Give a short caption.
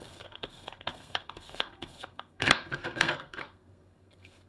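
A glue brush scraping in a run of short strokes across paper and chipboard, with rustling of the paper and fabric being handled.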